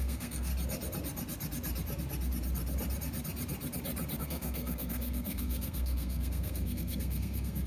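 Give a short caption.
Coloured pencil shading back and forth on a paper workbook page: a steady scratchy rasp of quick strokes.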